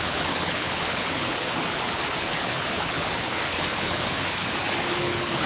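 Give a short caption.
Steady rushing noise of running water.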